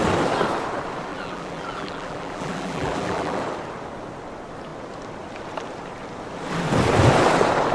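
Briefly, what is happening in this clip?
Sea surf washing onto the shore.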